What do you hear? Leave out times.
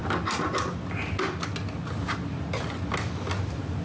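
Light plastic clicks and knocks as a plastic divider is slotted into a printer cart's plastic drawer.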